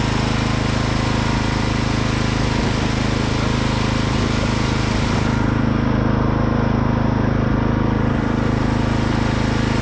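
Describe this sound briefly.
1979 Sears GT16 lawn tractor's engine running at a steady speed while the tractor drives along a dirt track.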